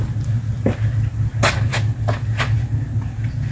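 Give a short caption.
Footsteps on rubber floor mats and cedar wood chips: scattered light clicks and crunches over a steady low hum.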